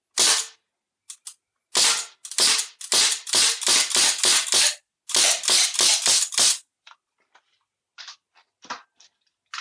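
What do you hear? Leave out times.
Rapid semi-automatic gunfire.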